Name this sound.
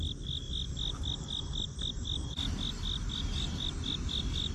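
insect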